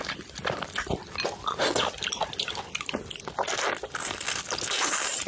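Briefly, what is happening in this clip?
Close-up crunching and chewing of large cooked prawns, their shells cracking as they are pulled apart by hand and bitten, in a string of irregular crackles.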